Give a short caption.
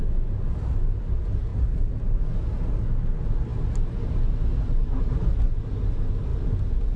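Steady low rumble of a car's engine and tyres, heard from inside the cabin while driving, with a few sharp ticks or rattles.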